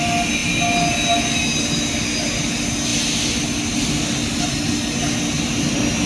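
Woodworking CNC router and its dust extraction running, a steady mechanical drone with a low hum. A brief hiss comes about three seconds in.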